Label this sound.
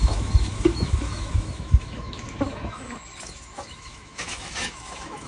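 rooster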